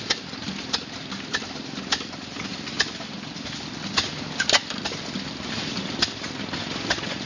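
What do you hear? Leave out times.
4 hp gearless McVicker hit-and-miss gas engine running on its piston-trip governor.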